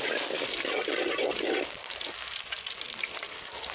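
Lemongrass, ginger and leaves sizzling in hot oil in a wok, a steady frying hiss. For the first couple of seconds a ladle stirs and scrapes them around the pan.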